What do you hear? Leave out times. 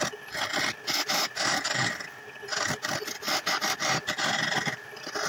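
Hand turning chisel cutting a spinning wooden spindle on a belt-driven lathe.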